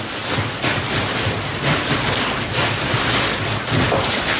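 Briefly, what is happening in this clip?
Rustling and crinkling of packaging and leather seat covers being handled and unpacked.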